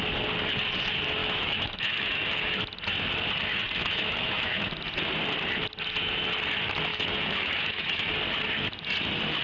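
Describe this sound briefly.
Automatic paper cup forming machine running at high speed.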